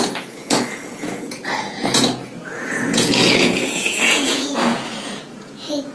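Two sharp knocks about half a second apart, then softer irregular knocking and scraping: a toddler handling small toy trains on a wooden train table.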